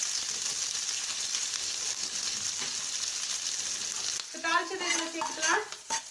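Mustard seeds, cumin, dried red chillies and curry leaves sizzling steadily in hot oil in a small steel kadai as a tadka. About four seconds in, this gives way to the tempering being tipped into cooked dal, with a steel spoon scraping and clinking against the pan.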